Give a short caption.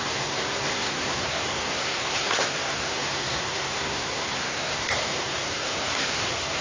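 Steady outdoor background hiss.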